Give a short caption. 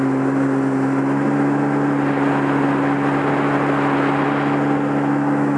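Sea-Doo personal watercraft engine running at speed.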